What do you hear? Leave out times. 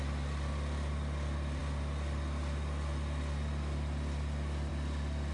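Vermeer D16x20 Series II horizontal directional drill's diesel engine running steadily.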